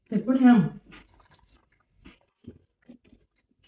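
A short voiced utterance, loud and rising then falling in pitch, about half a second in, followed by quiet mealtime sounds: a few faint small clicks and chewing.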